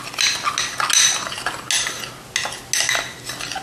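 A metal spoon stirring dry spices in a small glass bowl, clinking and scraping against the glass in a string of irregular clinks, each with a brief ringing tone.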